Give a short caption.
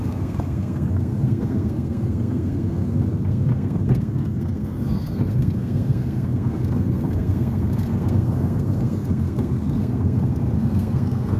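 Steady low rumble of a car driving on a gravel road, heard from inside the cabin: tyre and road noise over the running engine.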